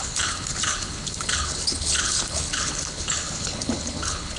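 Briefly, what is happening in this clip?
Water dripping and splashing in shallow swamp water.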